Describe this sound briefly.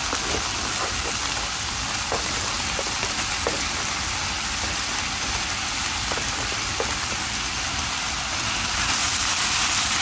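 Food sizzling in a small frying pan over a wood campfire: a steady frying hiss dotted with small crackles.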